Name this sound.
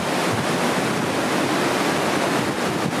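water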